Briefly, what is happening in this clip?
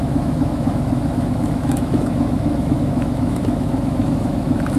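Steady low mechanical hum that does not change, with faint scattered ticks over it.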